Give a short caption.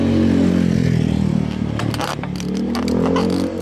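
Small motorbike engine running on the move, its pitch rising and falling in slow swells as the rider speeds up and eases off.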